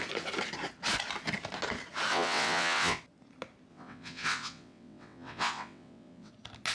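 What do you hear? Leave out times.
Cardboard toy box and its packaging insert being opened.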